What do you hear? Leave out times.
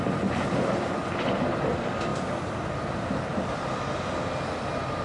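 Hitachi Zaxis 350 LCN tracked excavator working: its diesel engine runs steadily under a constant high hydraulic whine.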